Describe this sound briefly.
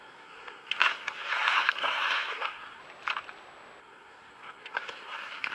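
Bull elk moving through a muddy wallow.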